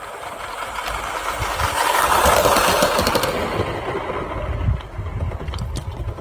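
Miniature-railway model of an LNER A4 locomotive, 60024 'Kingfisher', running past on the track. Its rumble and the clatter of its wheels on the rails swell to a peak about two seconds in, then fade as it moves away.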